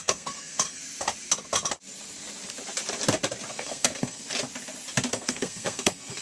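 Irregular clattering and knocking of objects being handled in an aircraft galley, over a steady cabin drone and hiss.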